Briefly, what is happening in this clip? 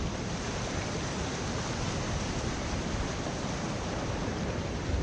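Rushing whitewater of a river rapid, a steady even rush of water, with wind buffeting the camera microphone.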